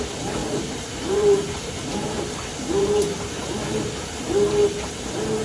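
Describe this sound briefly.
Brastemp BWK14 top-load washing machine agitating a load of towels in water.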